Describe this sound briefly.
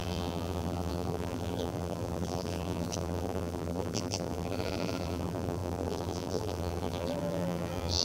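Small finches, Eurasian siskins, twittering: quick buzzy trills and short high chirps come at irregular intervals throughout. A steady low hum lies underneath.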